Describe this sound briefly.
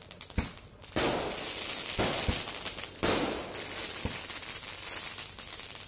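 A 200-shot night-flower sky-shot repeater cake firing.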